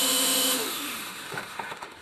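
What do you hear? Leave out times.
Two small battery-powered electric motors with plastic propellers spinning up with a high whine when the battery is connected.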